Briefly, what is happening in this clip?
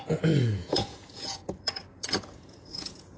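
A steel combination wrench clinks and clicks against the motorcycle engine's oil drain plug and the metal around it as it is fitted onto the plug, a handful of separate sharp metallic taps.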